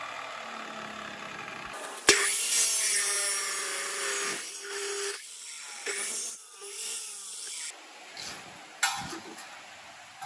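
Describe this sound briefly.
Abrasive cut-off chop saw grinding through rectangular steel tubing in two cuts.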